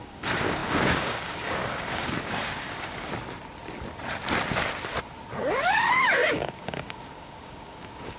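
Nylon dome tent being handled, with fabric rustling and steps on dry leaf litter, then a tent zipper pulled once about five and a half seconds in, its pitch rising and then falling.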